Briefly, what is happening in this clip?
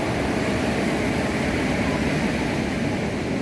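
Ocean surf breaking on a beach and washing around pier pilings, a steady wash of waves that swells a little now and then.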